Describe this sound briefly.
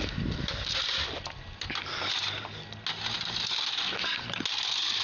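A baseball bat hitting and knocking an Xbox 360 console about on asphalt.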